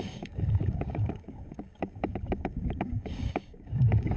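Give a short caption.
A diver's underwater breathing regulator.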